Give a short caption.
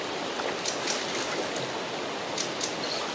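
Fast-flowing river water rushing steadily, with several short bursts of rapid high clicking at irregular intervals.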